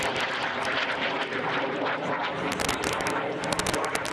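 Twin turbojet engines of a Canadair NF-5 jet flying overhead in a steady, loud roar, with many short sharp crackles through it.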